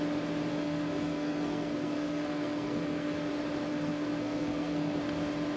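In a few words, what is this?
electrical hum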